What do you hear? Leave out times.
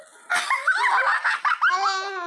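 Young women laughing hard together in long fits of giggles and belly laughs, with two short breaks.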